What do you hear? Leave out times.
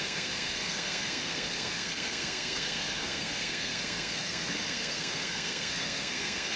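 Mountain torrent rushing over rocks through white-water rapids: a steady, even rush of water.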